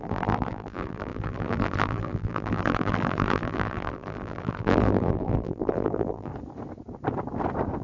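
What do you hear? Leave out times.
Wind buffeting the microphone in uneven gusts.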